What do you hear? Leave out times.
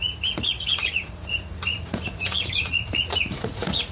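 Young chickens peeping in a brooder.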